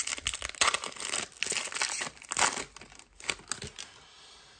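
Trading-card pack wrapper crinkling and tearing as the pack is opened. The sound is busy for about three seconds, then thins to a few soft rustles.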